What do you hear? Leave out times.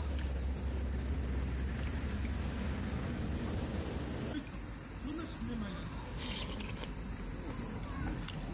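Crickets chirping in a steady high-pitched trill, with a few faint clinks of a spoon against camping pots.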